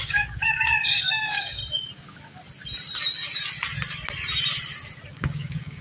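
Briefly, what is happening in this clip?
A rooster crowing faintly in the distance.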